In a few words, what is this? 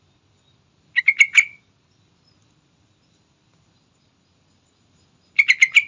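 bulbul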